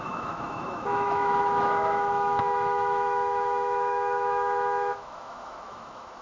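Car horn held in one long blast of about four seconds, starting suddenly and cutting off, over steady road noise.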